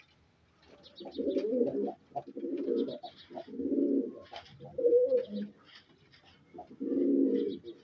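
Domestic fancy pigeons cooing: about five low coos, one after another with short gaps, starting about half a second in.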